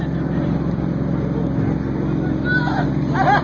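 Tour boat's engine running with a steady low drone. Near the end, high-pitched voices break in over it.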